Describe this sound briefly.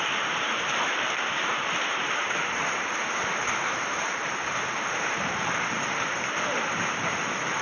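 Hailstorm: hail and heavy rain falling steadily on an unpaved street, puddles and nearby surfaces. The sound is a dense, even hiss with scattered small ticks.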